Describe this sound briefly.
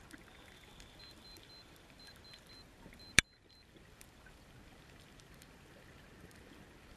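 Underwater noise heard through a camera's waterproof housing.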